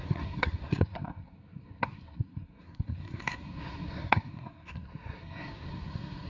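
A knife blade chopping and prying at the bark of a tree trunk: a handful of sharp, irregularly spaced knocks, with scraping of bark between them.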